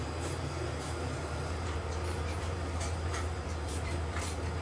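Steady low rumble of a moving vehicle heard from inside, with scattered light clicks and rattles.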